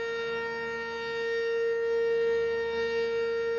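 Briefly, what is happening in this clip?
Sentry 10V2T outdoor warning siren sounding during a test, holding a loud, steady alert tone at a constant pitch with no rise or fall.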